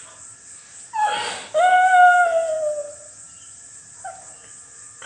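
A short yelp, then a high-pitched whimper lasting about a second and a half, its pitch sagging slightly as it goes.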